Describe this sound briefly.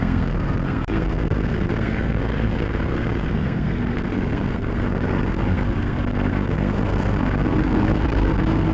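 KTM RC 390 single-cylinder engine running as the bike rides along, heard from the rider's position with wind and road noise. The engine note holds fairly steady.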